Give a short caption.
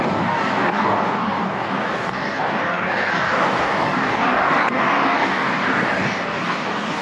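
Steady road traffic from the nearby highway bridge, a continuous rush of tyres and engines that rises and fades gently as vehicles pass.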